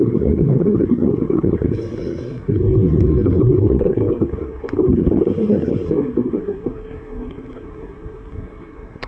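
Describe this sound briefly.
A scuba diver's regulator exhaust bubbles heard underwater.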